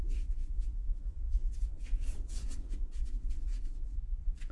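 A large watercolour brush sweeping back and forth over wet watercolour paper, with short brushing strokes about two or three a second, laying in a sky wash. A steady low hum sits underneath.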